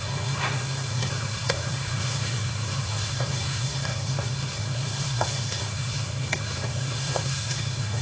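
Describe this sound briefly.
Diced pork and onion sizzling in a nonstick wok as a wooden spatula stirs and knocks against the pan, over a steady low hum.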